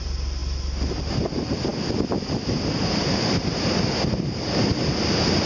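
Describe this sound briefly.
Gusty tropical-storm wind rushing through palm trees and buffeting the microphone, rising and falling in gusts over a steady high hiss.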